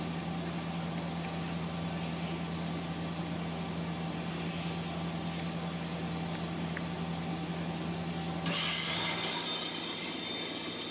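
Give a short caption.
2011 Okuma LB4000 EX CNC lathe running idle with a steady hum.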